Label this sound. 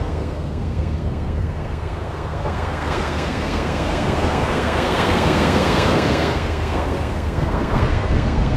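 surf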